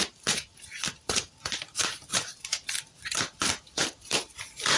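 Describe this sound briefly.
Oracle card deck being shuffled by hand.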